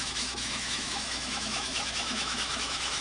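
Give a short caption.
A gloved hand rubbing a cloth pad over an acoustic guitar's wooden back to wipe on a coat of finish.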